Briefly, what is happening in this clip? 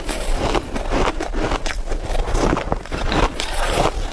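Close-miked crunching of shaved ice: mouthfuls chewed and a metal spoon scraping and digging into a tray of loose shaved ice, heard as a dense run of irregular crackling crunches.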